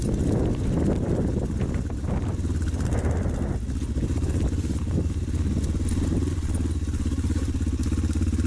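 Kawasaki KLE500's parallel-twin engine pulling steadily at low revs as the bike climbs a rocky trail. Clattering of tyres and suspension over stones during the first four seconds, then smoother running.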